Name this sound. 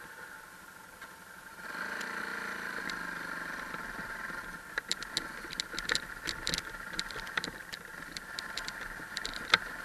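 motorcycle engine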